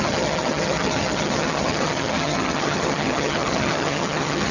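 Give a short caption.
Steady rush of water from a small cascade running over rock slabs.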